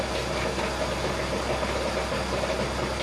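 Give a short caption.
Countertop jug blender switched on and running steadily at full power on a thick mix of ice and ice cream. The blades may be just spinning without catching the remaining ice.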